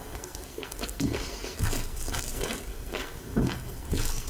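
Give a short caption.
Close-miked chewing of handfuls of mutton biryani eaten by hand.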